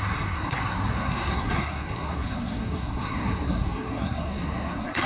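Open-air ballfield ambience with one sharp crack of a baseball impact at home plate near the end, and a fainter click about a second in.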